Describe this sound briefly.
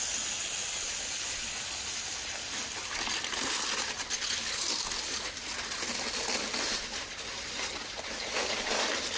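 Aluminium foil crinkling and rustling as it is peeled off a large hot wrapped roast, in repeated bursts over a steady hiss.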